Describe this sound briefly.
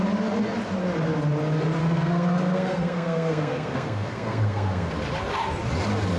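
Rally car engine revving hard on a street stage.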